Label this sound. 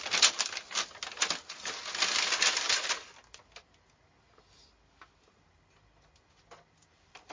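masking paper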